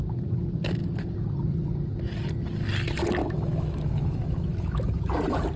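A small toy monster truck dropped into a swimming pool: a short splash about three seconds in, with a second similar burst of water noise about five and a half seconds in and a light click about a second in.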